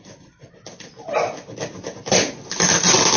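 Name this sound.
plastic wrap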